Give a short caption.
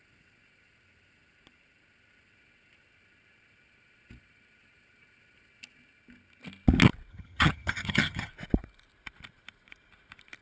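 A GoPro action camera being knocked and rubbed as it is handled.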